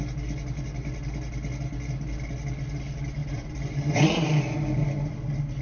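1967 Chevrolet Camaro SS's roughly 6.5-litre V8 idling through its exhaust. About four seconds in there is a single quick blip of the throttle, rising and falling in pitch, which is the loudest moment.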